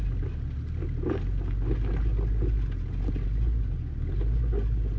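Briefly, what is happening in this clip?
An off-road vehicle's engine running under load as it climbs a steep, loose rocky slope, heard as a steady deep rumble with scattered short knocks.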